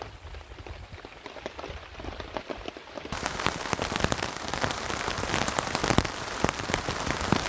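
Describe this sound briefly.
Heavy rain falling on a camp tarp, a dense hiss of many fine drop hits.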